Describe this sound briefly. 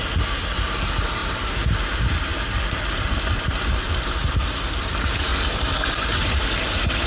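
Chicken breasts frying in olive and vegetable oil in a stainless steel pan.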